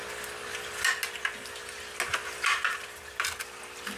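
A string of sharp plastic clicks and knocks, mostly between about one and three and a half seconds in, as a hand handles a running hang-on-back aquarium filter on a glass tank. Behind them are the steady splash of the filter's outflow and a low hum.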